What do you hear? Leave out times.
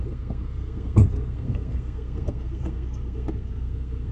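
River cruise boat's engine running with a steady low rumble.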